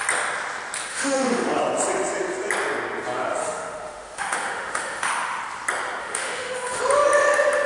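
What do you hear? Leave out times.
Table tennis rallies: a celluloid ball clicking off rubber paddles and the table tops in quick, irregular succession.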